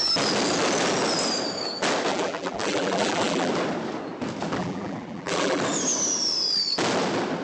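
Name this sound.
fireworks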